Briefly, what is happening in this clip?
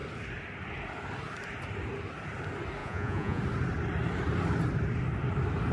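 Road traffic on a multi-lane road alongside: a steady wash of tyre and engine noise that swells and eases as cars pass.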